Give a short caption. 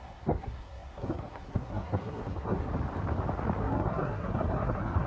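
Wind buffeting the microphone: a dense low rumble with scattered pops and crackles.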